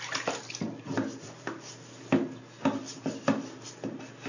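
Scrub brush scrubbing mold off a shower curtain in a bathtub: a run of irregular knocks and scrapes, two or three a second.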